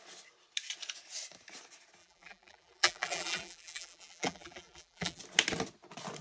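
Cardboard product box being handled and turned over, with scattered scrapes and rustles of the cardboard and several sharp clicks and taps spread through.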